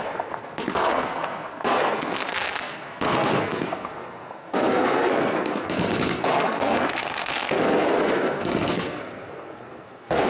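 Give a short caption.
Fireworks display going off in quick succession: a dense, near-continuous run of bangs and crackles, easing off briefly a few times before picking up again.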